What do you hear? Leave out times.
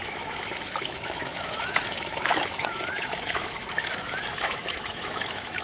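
Shallow water splashing and trickling as a small triangular hand net and hands are worked through a flooded rice field, with many small splashes throughout.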